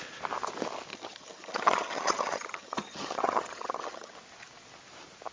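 Footsteps on grass strewn with dry fallen leaves, an irregular run of steps with leaf rustle that dies down in the last second.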